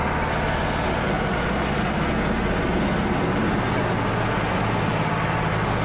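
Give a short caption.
Wood-Mizer LT35 bandsaw mill's diesel engine running steadily with the band blade sawing through a small cherry log.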